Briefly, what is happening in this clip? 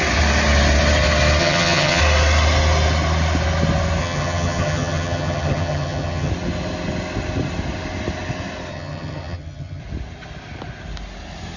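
Heavy diesel vehicles passing close by.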